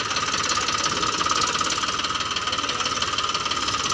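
Eicher 333 tractor's diesel engine running hard with a fast, even knocking beat, hauling a trailer heavily loaded with stone chips.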